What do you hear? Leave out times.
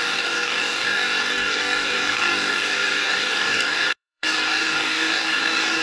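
A Mash Fifty's 50 cc single-cylinder engine running under way, heard from the rider's seat. It pulls up through the gears.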